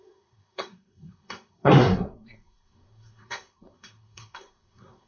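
One loud thump about two seconds in that dies away over about half a second, among scattered light clicks and knocks.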